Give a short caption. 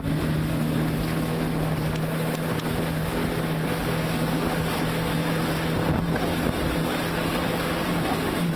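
Personal watercraft (jet ski) engine running steadily at speed while under way on the water.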